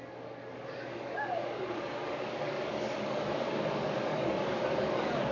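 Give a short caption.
A pack of NASCAR Cup stock cars, V8 engines at race speed, passing down the front stretch at the green flag. Heard from inside a glassed-in suite.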